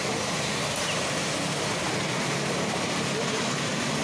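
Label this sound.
ambient noise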